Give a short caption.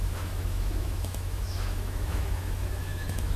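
A steady low hum.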